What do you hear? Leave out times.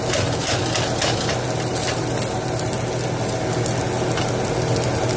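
Sausages, eggs and fried potatoes sizzling steadily in a nonstick frying pan.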